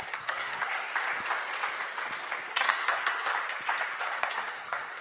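Audience applauding, growing louder about halfway through and dying away near the end.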